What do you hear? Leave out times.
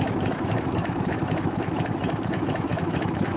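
Old stationary farm engine (hatsudoki) running steadily with an even, rapid firing beat.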